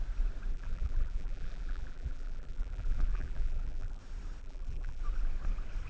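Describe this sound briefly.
Sea water sloshing and lapping close to the microphone around a wading angler, with wind rumbling on the mic.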